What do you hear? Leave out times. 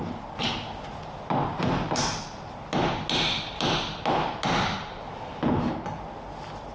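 Claw hammer driving copper nails through plywood trim and clenching them over against a backing held behind: runs of quick, sharp blows with short pauses between runs.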